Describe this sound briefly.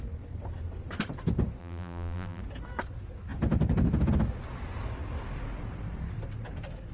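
A few sharp clicks and knocks.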